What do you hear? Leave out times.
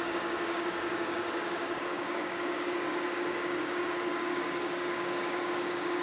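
Metal lathe running steadily while turning a long bar down on its first cutting pass: an even mechanical hum with one strong steady tone.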